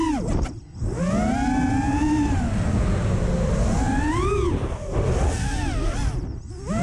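FPV racing quadcopter's motors whining, the pitch sliding up and down with the throttle. The whine cuts out briefly twice, about half a second in and again near the end, as the throttle is chopped, then spins back up.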